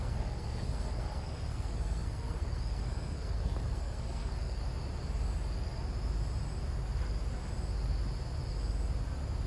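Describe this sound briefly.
Steady high-pitched chorus of insects.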